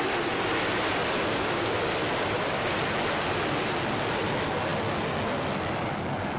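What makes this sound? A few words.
engine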